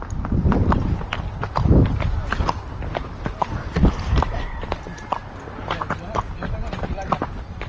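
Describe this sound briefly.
A ridden filly's hooves striking an asphalt road in a quick, even run of hoof beats at a walk.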